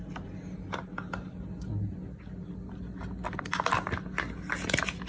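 Foil packet around an inkjet print head being torn open and crinkled by hand, with a burst of sharp crackles beginning about three and a half seconds in.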